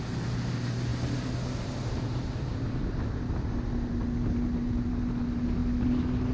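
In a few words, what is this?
outboard motor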